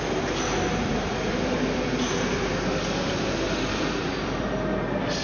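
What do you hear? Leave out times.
Steady industrial machinery noise, with short bursts of air hiss as a pneumatic reel-handling manipulator is worked by its handles.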